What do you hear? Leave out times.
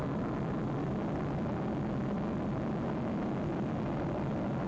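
Steady cabin drone of a Boeing 737 jet airliner in level flight above the clouds: engine noise and air rushing past the fuselage, heard from a window seat, with a faint steady high tone running through it.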